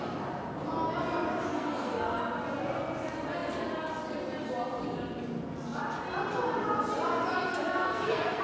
Bâtiment, collège de Saint-Estève, Pyrénées-Orientales, France - Résonance d'escalier
Preneur de son : Nabil